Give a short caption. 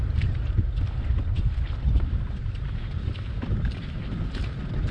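Wind buffeting the camera's microphone outdoors.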